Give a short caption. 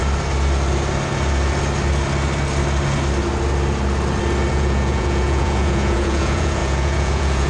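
Ursus C-360 tractor's four-cylinder diesel engine running steadily under load while pulling a cultivator aggregate, heard from inside the cab.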